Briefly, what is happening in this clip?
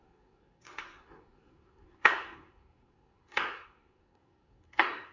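Kitchen knife chopping green bell pepper on a plastic cutting board.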